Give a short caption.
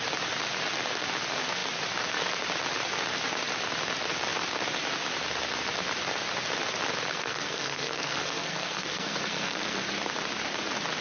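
Steady rain falling, a continuous hiss thick with small drop hits.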